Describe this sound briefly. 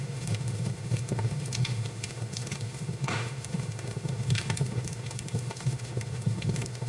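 Log fire in a fireplace crackling, with irregular pops and snaps over a steady low rumble.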